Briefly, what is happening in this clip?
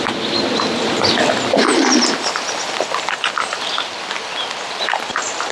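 Wet woodland ambience: birds calling now and then over scattered ticks and taps of rain.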